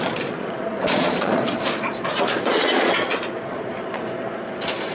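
Clattering and scraping of metal hardware being handled, in a few short noisy bursts over the first three seconds, then quieter with a single small knock near the end.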